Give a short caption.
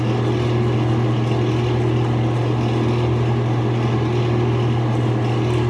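A steady low hum that does not change, with a faint hiss over it.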